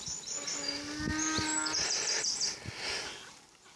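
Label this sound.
cow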